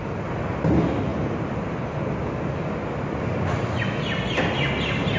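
A distant recycling truck at work over steady background noise. There is a single sharp knock about half a second in, and a quick run of high squeaks near the end.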